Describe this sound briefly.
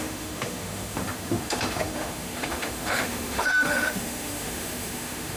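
Komatsu hydraulic excavator's diesel engine running steadily while its bucket digs and scrapes soil and brush, with bursts of metal clanks and knocks from the bucket and linkage.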